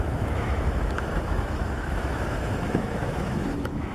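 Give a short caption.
Wind buffeting the microphone.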